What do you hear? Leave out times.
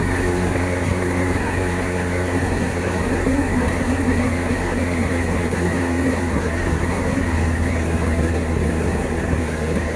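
BMW R1200RT's boxer-twin engine running steadily while riding, under a steady rush of wind and wet-road noise.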